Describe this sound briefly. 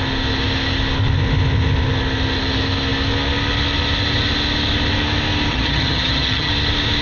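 Honda TRX400EX quad's single-cylinder four-stroke engine running steadily at cruising speed, its note drifting slightly in pitch, with wind rumble on the helmet-mounted microphone.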